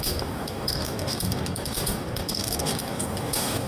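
Poker chips clicking faintly and irregularly as they are handled at the table.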